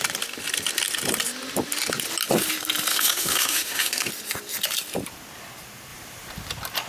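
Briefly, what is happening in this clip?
Cardboard mailer box handled and opened by hand.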